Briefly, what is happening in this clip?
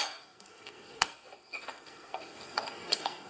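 Socket wrench and spark-plug socket clinking and clicking as a lawn mower's spark plug is snugged down.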